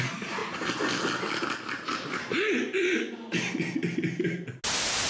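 Muffled, breathy human voice sounds with no clear words, then near the end a sudden burst of loud static hiss lasting about half a second.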